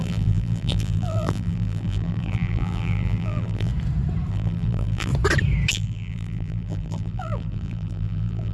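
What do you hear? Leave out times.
Baby monkeys making short, high, wavering squeaks and whimpers while they grab and eat mango from a hand.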